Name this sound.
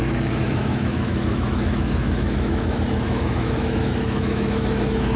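vehicle engine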